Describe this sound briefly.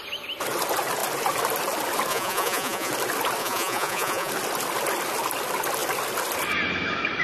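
Small songbirds chirping and singing in quick rising and falling whistled notes.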